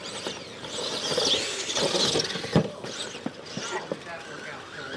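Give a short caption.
Electric radio-control monster trucks racing on a dirt track: high motor and gear whine that rises and falls with the throttle, with a few sharp knocks as they land off jumps.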